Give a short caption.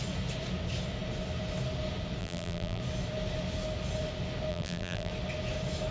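Stockholm metro train running at speed, heard from inside the car: a steady rumble with a constant mid-pitched whine and occasional faint clicks.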